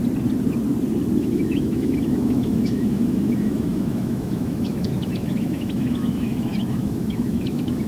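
Low, steady rumble of an Airbus KC-30A's General Electric CF6 jet engines as the tanker rolls out along the runway after landing, with small birds chirping over it, more often in the second half.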